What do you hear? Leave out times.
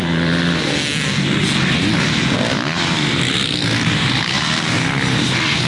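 Several motocross bikes racing one after another on a dirt track, engines revving up and down continuously with overlapping rises and falls in pitch as riders accelerate and shift.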